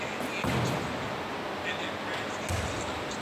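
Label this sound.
ball bounce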